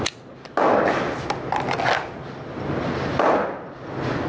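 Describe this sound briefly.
Sharp metallic clicks and knocks of a semi-automatic pistol being loaded and made ready.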